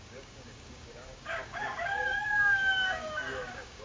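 A rooster crowing once, starting about one and a half seconds in and lasting about two seconds, its held note falling away at the end.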